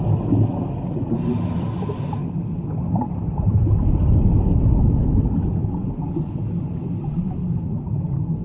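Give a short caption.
Underwater sound of scuba diving.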